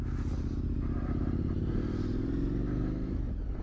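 Motorcycle engine pulling away under throttle, its pitch rising steadily for about three seconds and then dropping near the end.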